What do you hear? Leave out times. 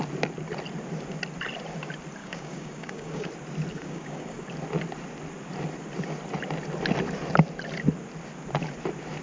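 Underwater ambience picked up by a submerged camera.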